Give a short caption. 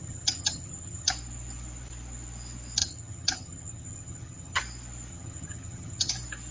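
Irregular clicks of a computer mouse and keyboard: single sharp clicks with a few short bursts of clatter, over a faint steady hum and a thin high whine.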